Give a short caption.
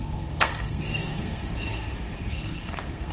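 Grocery store background noise: a steady low hum.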